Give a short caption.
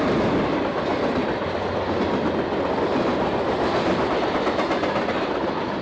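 Mixed freight train of tank cars and boxcars passing close at about 49 mph: steel wheels on the rails make a loud, steady rumble and clickety-clack over the rail joints.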